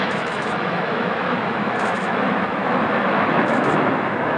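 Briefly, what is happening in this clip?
Boeing 747 jetliner's four jet engines at takeoff power as it climbs low overhead.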